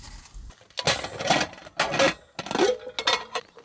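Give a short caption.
Knocks and clinks of a metal camp pot on a grill.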